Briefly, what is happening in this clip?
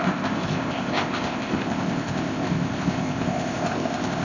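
Steady hubbub of a large stadium crowd.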